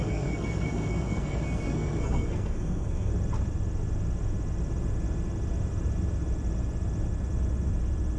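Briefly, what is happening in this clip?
Cockpit noise of a Robin light aircraft's piston engine and propeller running steadily on final approach.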